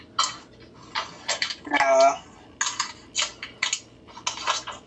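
Handling sounds of a small mini figure being turned in the fingers: short scattered rustles and clicks, with a brief murmured voice about two seconds in.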